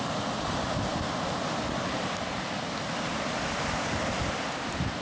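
Baltic Sea surf breaking and washing up a sandy beach in a steady rush, with wind buffeting the microphone in uneven gusts.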